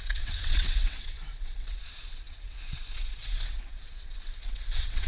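Footsteps crunching through dry fallen leaves, in an uneven rhythm of crackling steps, over a steady low rumble of wind buffeting the microphone.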